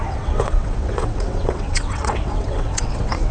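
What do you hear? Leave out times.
Close-up crunching and chewing of crisp unripe green mango slices, a run of irregular sharp crunches.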